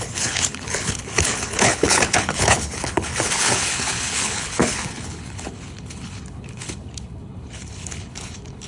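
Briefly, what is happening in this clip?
A shipping package being opened by hand: irregular rustling, crinkling and tearing of packaging, with scattered handling clicks and knocks.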